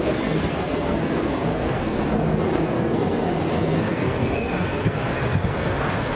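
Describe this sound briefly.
Steady rushing, hiss-like background din of an indoor diving pool hall.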